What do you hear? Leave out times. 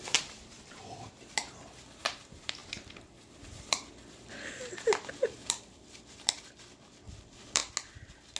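Brittany spaniel biting and chewing bubble wrap, popping the bubbles in sharp, irregular pops over the crinkle of the plastic.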